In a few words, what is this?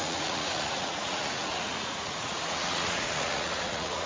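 ambient noise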